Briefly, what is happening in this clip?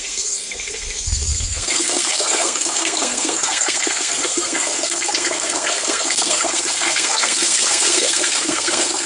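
A few low thumps.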